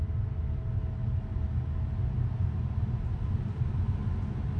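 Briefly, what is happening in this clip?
Robot vacuum cleaner running, a steady low rumble with a faint thin hum above it.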